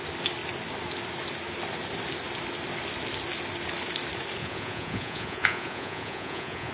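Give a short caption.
Chopped onions sizzling in hot oil in a kadai, a steady frying hiss, with a few light scrapes and ticks of a spatula stirring them.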